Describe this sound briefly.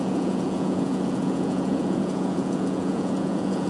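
John Deere S660 combine running while it harvests soybeans: a steady, even drone of engine and machinery.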